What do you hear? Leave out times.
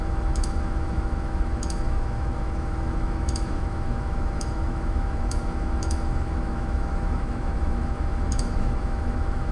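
Computer mouse clicking: about eight faint, sharp clicks spaced irregularly, over a low steady hum.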